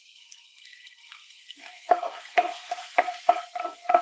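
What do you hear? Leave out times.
Chopped garlic sizzling in hot oil in a nonstick pan, a steady hiss.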